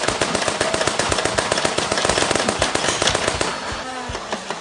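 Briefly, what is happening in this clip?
Nerf HyperFire Elite flywheel blaster firing fully automatic: a rapid stream of clicks as darts are fed over a steady motor whine.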